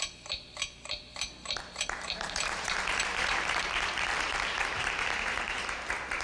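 Audience clapping in unison, about three claps a second, then breaking into general applause from about two seconds in.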